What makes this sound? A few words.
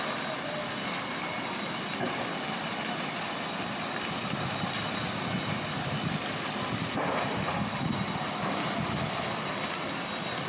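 siren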